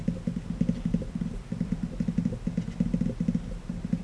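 Stylus writing on a tablet screen: a quick, irregular run of faint, low taps from the handwriting strokes.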